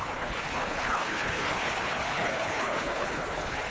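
Steady wash of surf on a beach, with faint distant voices of a crowd.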